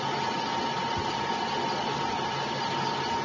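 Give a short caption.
Metal lathe turning a cylindrical metal compressor jacket, the cutting tool taking a steady cut and peeling off long stringy chips. A steady whine runs through the even machine noise.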